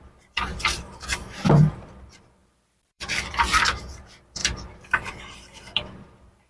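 Paper pages of a thick bound book being turned by hand: a series of short papery rustles and flips, with a brief pause in the middle.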